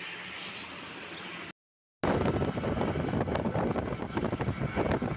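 Steady roadside traffic noise for about two seconds, then a short cut to silence. After that, loud wind buffeting the microphone, with road noise, from inside a moving auto-rickshaw.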